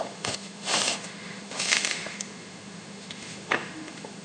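Paper pages of a LEGO instruction booklet being handled and turned: several short rustles and swishes, the loudest about one and two seconds in.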